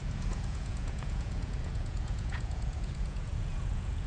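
Steady low rumble of outdoor background noise, with a few faint ticks.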